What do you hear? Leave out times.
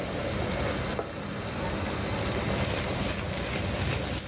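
Fried rice being stir-fried in a steel wok: a steady sizzling rush, with the metal spatula and ladle scraping and clinking against the wok now and then.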